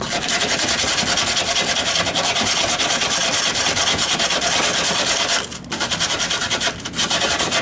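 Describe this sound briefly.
Sandpaper rubbed by hand in rapid back-and-forth strokes on the painted metal of a Ford F-Series truck's front end, taking the paint down to bare metal for a clean ground connection.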